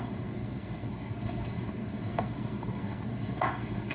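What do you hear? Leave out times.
Chef's knives dicing carrots and an onion on cutting boards.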